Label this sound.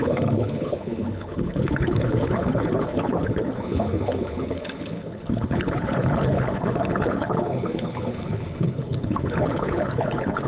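scuba bubbles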